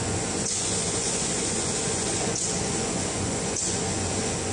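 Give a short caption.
Pick-and-place machine running: a steady hum from the Ezi-Servo axes and conveyor, broken by short sharp hisses of compressed air from the pneumatic suction-cup gripper's valves as it picks and places cards.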